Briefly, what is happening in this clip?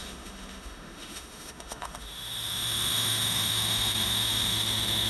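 Cartridge tattoo machine running while lining skin, a steady electric buzzing hum.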